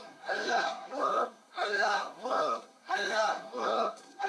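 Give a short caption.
A group of men chanting zikr in unison.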